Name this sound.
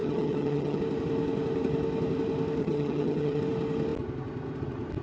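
machine hum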